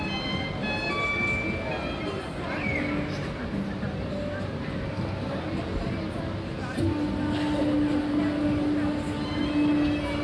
Stadtkern, Essen, Deutschland - essen, kettwiger str, children's merry-go-round
In der Fussgänger - Einkaufszone. Der Klang eines Kinderkarussels während der Ostermarkttage.
In the pedestrian - shopping zone. The sound of a children's merry-go-round during the easter market days.
Projekt - Stadtklang//: Hörorte - topographic field recordings and social ambiences
20 April 2014, 15:20